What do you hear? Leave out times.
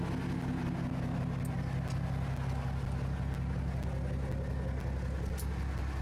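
Fishing boat's engine running steadily, a low even drone, with a few faint clicks of handling on deck.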